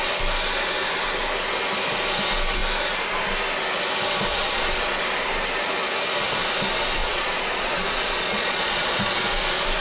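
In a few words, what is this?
gas torch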